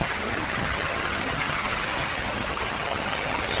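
Steady rush of water from a small cascade running over moss-covered rock.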